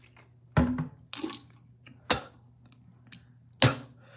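Four short, sharp mouth and breath sounds from a man whose mouth is burning from a ghost pepper.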